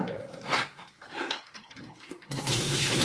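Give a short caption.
A few light clinks and sharp knocks.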